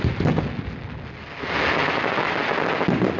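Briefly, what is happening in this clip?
Aerial firework shells bursting.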